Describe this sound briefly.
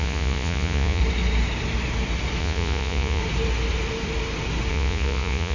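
Steady low rumble with a faint constant hum underneath, like an idling engine or running machinery, with no distinct events.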